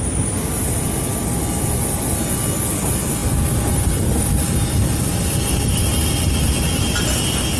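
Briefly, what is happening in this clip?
Steady rumble inside an airliner's cabin on the ground, with a faint steady hum.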